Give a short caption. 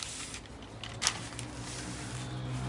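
Paper wrapping crinkling and rustling as hands open it inside a gift box and lift out a scarf.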